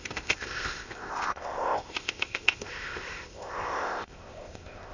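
Eggs clicking against one another and against wicker as they are handled and set into a woven basket, with short swishes of muddy water as they are lifted out.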